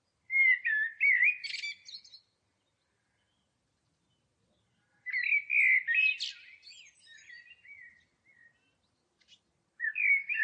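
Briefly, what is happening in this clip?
A songbird singing.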